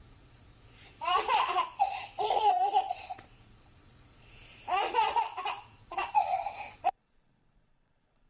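A baby laughing and giggling in two bouts of a couple of seconds each, over a low steady hum; the sound cuts off suddenly about six and a half seconds in.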